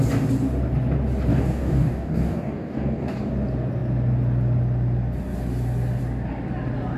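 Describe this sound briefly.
Doosan DX55 wheeled excavator's diesel engine running steadily under hydraulic load while it loads a small dump truck, with repeated thuds and clatter as soil and broken bricks drop from the bucket into the truck's steel bed.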